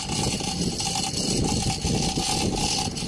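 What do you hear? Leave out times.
Fishing boat's engine running steadily at idle.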